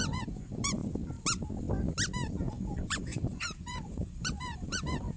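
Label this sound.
puppy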